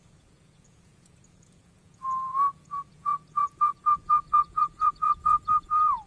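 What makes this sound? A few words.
whistle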